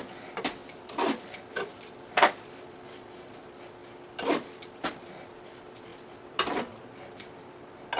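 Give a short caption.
Metal tongs clinking against a cooking pot and a ceramic plate as spaghetti is served: irregular sharp clinks.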